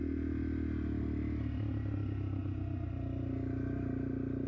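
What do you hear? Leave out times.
Yamaha TW200's air-cooled single-cylinder four-stroke engine running under a rider at low speed.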